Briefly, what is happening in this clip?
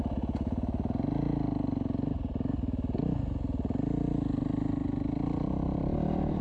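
Dirt bike engine running hard as it is ridden, its pitch rising and falling again and again with the throttle.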